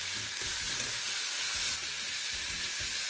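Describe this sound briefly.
Ground pork frying in sesame oil with scallion, garlic and ginger in a stainless steel pot, sizzling loudly as it is stirred and broken up with chopsticks.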